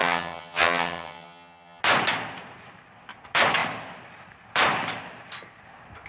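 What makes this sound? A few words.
rifle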